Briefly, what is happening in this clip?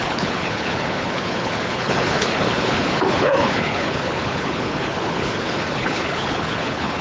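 Steady outdoor background noise.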